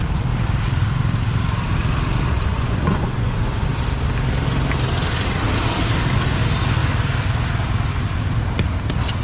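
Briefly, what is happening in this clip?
Roadside street noise: motorbikes and cars passing over a steady low rumble, with a few sharp clicks.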